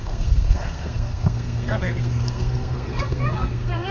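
Voices of players and spectators calling out across an outdoor soccer field, heard at a distance, over a low steady rumble. The voices come in about halfway through and grow stronger toward the end.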